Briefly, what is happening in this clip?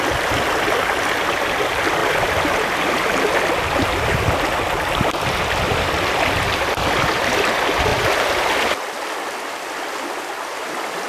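Shallow river running fast over stones and riffles.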